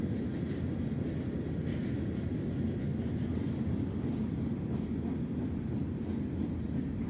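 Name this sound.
freight train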